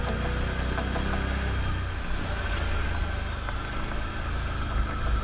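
Can-Am Outlander ATV engine running steadily at low revs, a low, even rumble with a brief dip about one and a half seconds in.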